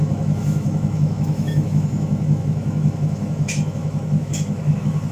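Electric pottery wheel running with a steady low hum while a bowl is trimmed on it; two short sharp clicks a little past halfway.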